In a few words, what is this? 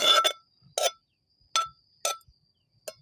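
spoon and mortar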